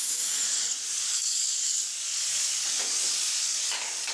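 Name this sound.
hiss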